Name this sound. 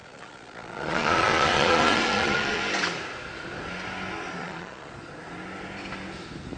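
motor vehicle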